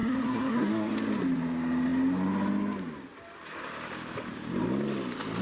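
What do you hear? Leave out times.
Jeep Wrangler engine working under throttle on a muddy off-road climb, holding steady revs.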